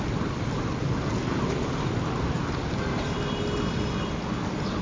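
Steady busy-street noise of traffic and people in a continuous wash, with a strong low rumble.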